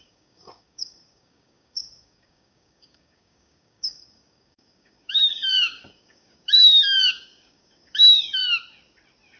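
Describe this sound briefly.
Wild birds calling: faint, scattered high chirps.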